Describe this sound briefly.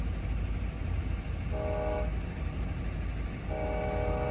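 Freight train cars rolling past at a grade crossing, a steady rumble of wheels on rail.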